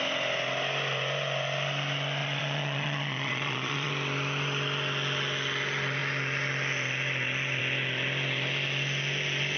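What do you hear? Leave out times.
Tractor diesel engine under full load pulling a weighted sledge down the track.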